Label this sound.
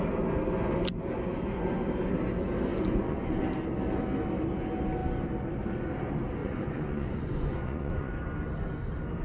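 engine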